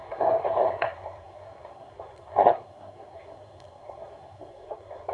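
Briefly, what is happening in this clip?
Man-rated human centrifuge spinning up for a 4.4 G run.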